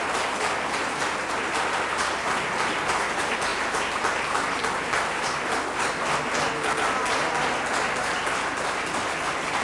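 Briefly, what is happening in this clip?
Audience applauding steadily, many hands clapping throughout.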